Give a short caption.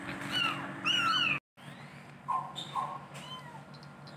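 Kitten mewing in a rapid series of about a dozen short, high-pitched mews.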